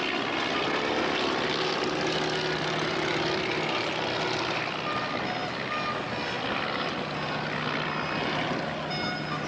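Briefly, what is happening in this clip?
Piston engines of small vintage propeller biplanes flying an aerobatic display overhead, the engine note steady in loudness but rising and falling in pitch as the aircraft climb, dive and pass.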